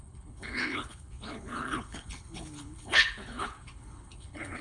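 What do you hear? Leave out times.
Maltese puppies barking and growling in play.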